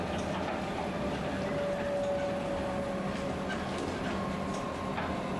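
Inside a Comeng electric multiple unit carriage running along the line: a steady rumble of wheels on rail with scattered clicks and knocks. A thin, steady whine rises over it around the middle.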